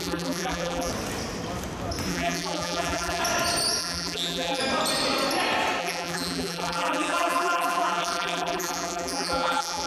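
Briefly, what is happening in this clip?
Basketball being dribbled and bounced on a gym floor during a game, with players' voices calling out across the large hall.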